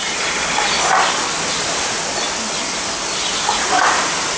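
A bird calling twice, about three seconds apart, each call a faint short note followed by a louder one, over a steady outdoor background hiss.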